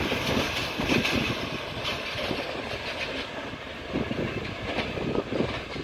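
Railway track sound: a passenger train's wheels clattering over the rail joints, loudest at the start and easing off after a couple of seconds.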